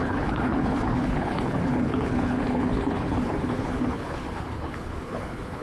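Town street ambience with a steady low engine hum from a vehicle, which fades about four seconds in.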